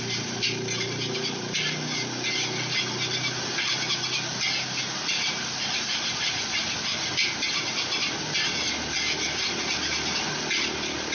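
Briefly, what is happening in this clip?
Fried rice with squid rings sizzling in a large wok, with a long-handled metal spatula scraping and clacking against the pan as it is stir-fried over a steady hiss.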